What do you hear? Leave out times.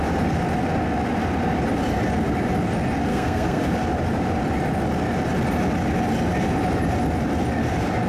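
Airport people-mover shuttle train running at speed through a tunnel: a steady running rumble with a constant whine held through the whole ride.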